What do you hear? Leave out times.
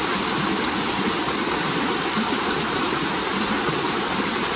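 Steady rushing of flowing stream water, with uneven low rumbling underneath.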